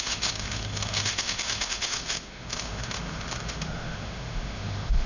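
Rapid crackling and spitting, like food sizzling, from a lidded saucepan on an electric stovetop. The crackles are dense for about two and a half seconds, then thin out and fade.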